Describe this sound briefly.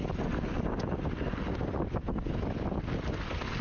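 Wind buffeting the microphone of a camera on a moving mountain bike, over a constant rumble of tyres on the trail, with frequent short clicks and rattles from the bike on rough ground.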